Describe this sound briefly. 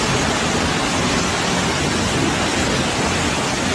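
Water rushing out of the Three Gorges Dam's spillway gates during a flood discharge: a steady, even rush with no breaks.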